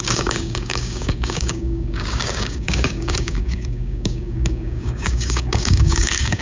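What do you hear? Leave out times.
Trading cards and a plastic toploader being handled: irregular bursts of rustling and scraping with light clicks, over a faint steady hum.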